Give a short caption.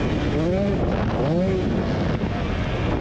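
2024 KTM 250 SX two-stroke motocross bike running hard, its revs rising and falling over and over as the rider accelerates, shifts and rolls off, picked up close by a camera mounted on the bike.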